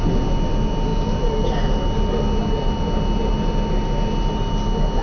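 Steady hum and rumble inside an R42 subway car, with two constant high tones whining over it.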